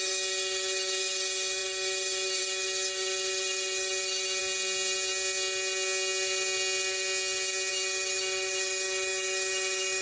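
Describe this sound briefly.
AC TIG welding arc on thin aluminum, run from an Everlast 210EXT on a triangle waveform with the AC frequency at about 200 Hz: a steady, even-pitched buzz that does not break.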